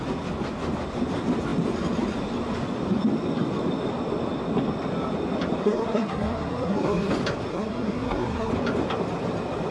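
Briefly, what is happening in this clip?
Narrow-gauge Weißeritztalbahn steam train running steadily, with wheel-on-rail rumble and clatter.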